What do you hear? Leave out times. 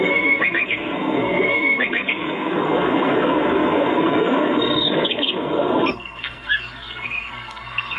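Built-in nature-sound tracks playing from the small speaker of a Weirdbeast ocean-wave projector night light.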